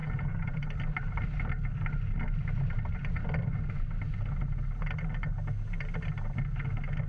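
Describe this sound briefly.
Wind buffeting the microphone with a steady low rumble, while a polyester flag flaps on its pole with a light, fluttering rustle.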